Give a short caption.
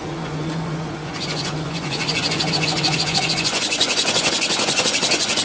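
Hacksaw blade sawing a metal bar clamped in a bench vise.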